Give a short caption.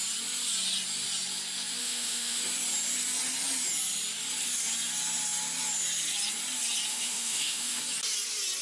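A few sharp knocks from handling the wooden slab.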